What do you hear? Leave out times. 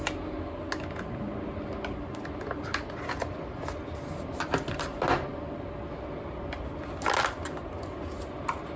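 Handling of Apple Pencil packaging: long fingernails tapping and clicking on the cardboard box and the plastic pencil as the box is slid open and the pencil lifted from its tray. Scattered light taps and short scrapes.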